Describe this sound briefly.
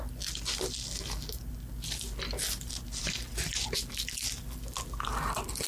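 Crispy bites and close-up chewing of a breadcrumb-coated Korean fried croquette.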